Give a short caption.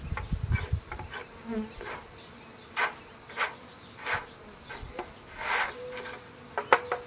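Honeybees buzzing around an open Langstroth hive, with a faint steady hum coming and going, while wooden hive boards and boxes are handled. The handling gives many short knocks and scrapes, as the wood is worked with a hive tool.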